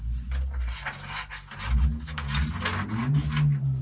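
Scissors cutting a piece off a sheet of paper, with the paper rustling as it is handled: a run of short, irregular snips and crinkles.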